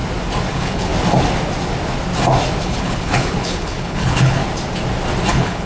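A handful of light, sharp knocks, about one a second, over a low steady hum.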